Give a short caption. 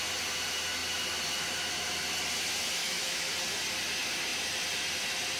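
Large vertical band saw in a sawmill running and cutting timber: a loud, steady hiss of the blade in the wood with a few constant whining tones, with no break.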